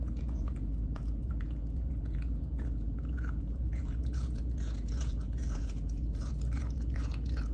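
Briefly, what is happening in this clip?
Small dog licking and chewing a frozen treat from a stainless steel bowl.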